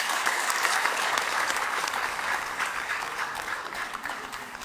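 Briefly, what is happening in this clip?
Audience applauding, many hands clapping together.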